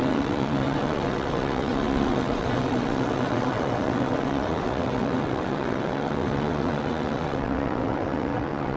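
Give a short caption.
City street traffic: vehicle engines running with a steady low hum over the noise of passing traffic.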